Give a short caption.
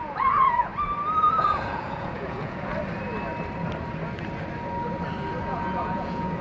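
Stinger, a Vekoma Invertigo inverted shuttle coaster, heard from the front seat: loud track rumble and wind rush as the train runs the course, with riders' voices.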